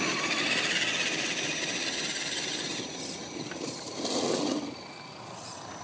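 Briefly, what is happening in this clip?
Electric RC rock crawlers (Axial Wraith and SCX10) driving through snow, their motors and drivetrains whining with tyre noise in the snow, growing fainter as they move away.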